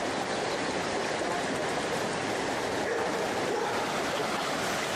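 Creek water running steadily, with a couple of faint, short calls from domestic waterfowl about three seconds in.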